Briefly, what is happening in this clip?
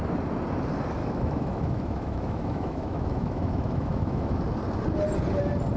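A moving motorcycle's engine and road noise with wind rushing over the bike-mounted microphone, a loud, steady roar throughout.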